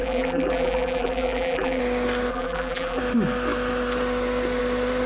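Small handheld battery fan running close to the microphone: a steady motor hum with an airy whir, broken by a few faint clicks.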